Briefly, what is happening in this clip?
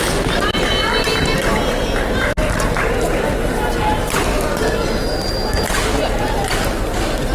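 Badminton rackets striking shuttlecocks in a sports hall: a handful of sharp cracks at irregular intervals.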